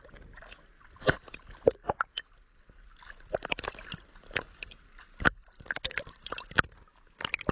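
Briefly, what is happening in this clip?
Sea water sloshing and lapping against a waterproof camera riding at the surface, with many sharp, irregular clicks and knocks as small waves slap its housing.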